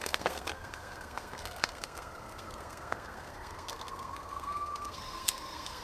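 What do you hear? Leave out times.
Sausages pushed onto a metal roasting fork, with a few clicks and scrapes, while a distant siren wails faintly, its pitch slowly falling and rising.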